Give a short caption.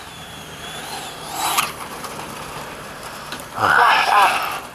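Freewing 80 mm MiG-21 electric ducted-fan jet landing: a faint high fan whine that wavers in pitch.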